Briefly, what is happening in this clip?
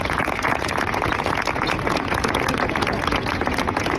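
Small crowd applauding: many hands clapping, dense and steady.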